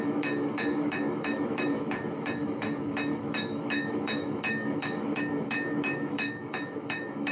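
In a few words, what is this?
hammer on anvil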